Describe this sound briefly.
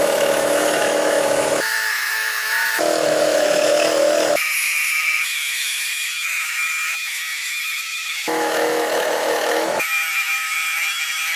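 Electric scroll saw running and cutting through a wooden board, heard in short clips that change abruptly.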